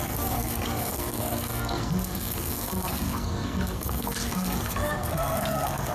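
Chickens clucking in short calls, over the steady hiss of a pesticide sprayer nozzle.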